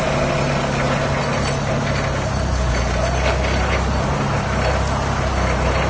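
Propane-powered Yale forklift's engine running steadily as it drives slowly forward, a little louder from about two and a half seconds in.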